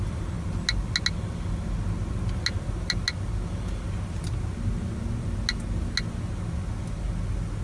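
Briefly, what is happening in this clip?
GQ GMC-300E Plus Geiger counter clicking at random, irregular intervals. Each short click is one detected count of background radiation.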